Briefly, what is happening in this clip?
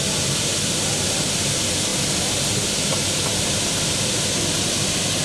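Steady, even hiss with a couple of faint clicks.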